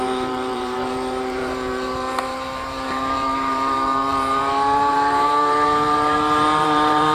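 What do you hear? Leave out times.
Radio-controlled model airplane's motor droning at a steady high pitch as it flies overhead.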